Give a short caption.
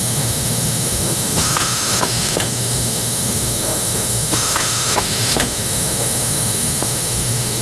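Air-fed automatic inline screwdriver and screw feeder running.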